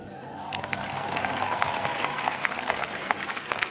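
Audience applauding, building up about half a second in and continuing steadily as a dense patter of many hand claps.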